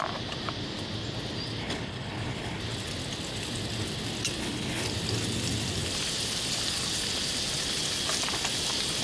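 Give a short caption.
Red onion and egg frying in a stainless frying pan over a campfire.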